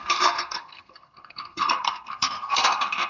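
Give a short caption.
Steel satellite-dish mounting bracket, U-bolt clamp and bolts clinking and rattling as they are handled and fitted onto the back of the dish.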